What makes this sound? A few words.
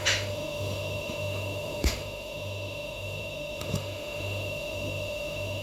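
hum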